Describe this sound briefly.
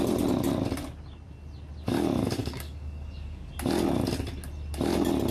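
Stihl FS80 line trimmer's two-stroke engine being pull-started on choke after priming.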